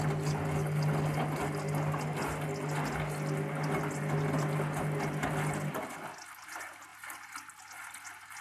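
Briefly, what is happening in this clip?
Candy front-loading washing machine on its final rinse, the wet load tumbling and water sloshing and splashing in the drum. Under the water noise the drum motor hums steadily.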